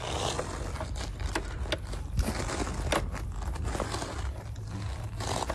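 Light handling noises from a plastic air filter housing and nearby engine-bay parts being touched by gloved hands: scraping and crinkling with a few sharp plastic clicks, over a low steady rumble.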